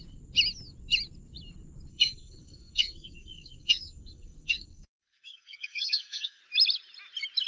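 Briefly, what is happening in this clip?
Fulvous whistling ducks calling with high whistled notes.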